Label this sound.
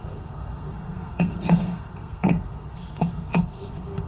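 wrench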